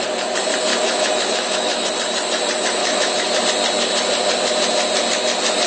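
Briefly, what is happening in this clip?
Gear-hobbing setup on a Rivett 608 lathe running steadily: the motor-driven hob cuts the teeth of a 15-tooth Delrin gear while a stepper motor turns the blank in step, giving a steady whine of several pitches with a fast, even pulsing in the high end.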